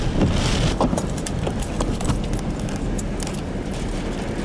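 A vehicle's steady low rumble, with scattered sharp ticks and clicks over it.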